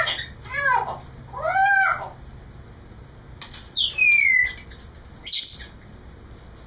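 African grey parrot calling: three whistled calls that rise and fall in pitch, then a long downward-sliding whistle about three and a half seconds in, and a short sharp squawk soon after.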